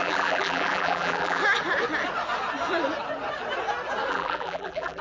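Studio audience laughing at a joke. The laughter is loudest in the first two seconds and slowly dies down toward the end.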